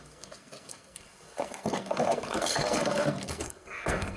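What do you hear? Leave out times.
Hard objects clattering and rattling in irregular bursts as someone rummages through gear searching for a lost cover.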